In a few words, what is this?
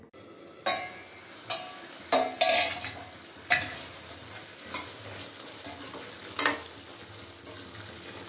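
frying pan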